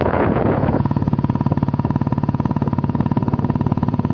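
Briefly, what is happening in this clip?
Royal Enfield Classic 350's single-cylinder engine running at steady speed on the move through an aftermarket exhaust silencer.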